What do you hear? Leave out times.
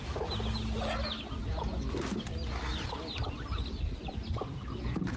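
Chickens clucking, with many quick high chirps throughout and a few sharp knocks.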